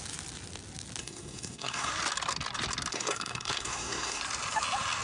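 Brush fire crackling with scattered pops for the first couple of seconds. Then a yellow cordless battery chainsaw runs close by, a dense high rattling whir that stops suddenly near the end.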